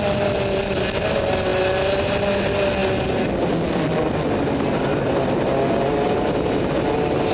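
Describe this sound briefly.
Rotax two-stroke kart engine at racing speed, heard from on board the kart, its pitch climbing as it accelerates and falling as the driver lifts for corners, several times over.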